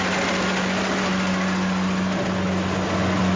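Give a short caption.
Kubota DC70 rice combine harvester running steadily as it harvests, its diesel engine holding one constant pitch.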